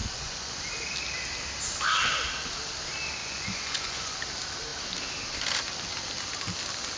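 Outdoor ambience: a steady hiss with a few short, thin high calls and two brief harsh sounds, the louder about one and a half seconds in.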